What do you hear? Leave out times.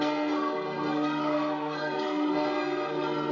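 Swinging church bells, cast by Rüetschi in 1888 and tuned E-flat, G, B-flat and high E-flat, ringing together in a continuous peal. The strikes overlap without a break.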